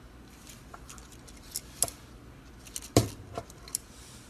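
Small metallic clicks from a Copal-type flip-clock mechanism being handled and advanced. There are a few sharp clicks, the loudest about three seconds in, as a minute leaf flips over.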